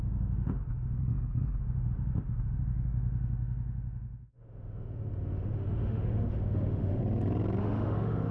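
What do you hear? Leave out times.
Yamaha MT-07 parallel-twin engine running through an Akrapovic 2-in-1 carbon exhaust. It holds a steady low-speed note for most of the ride.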